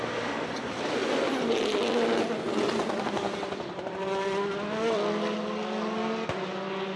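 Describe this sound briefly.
Hyundai i20 WRC rally car's turbocharged four-cylinder engine at full power.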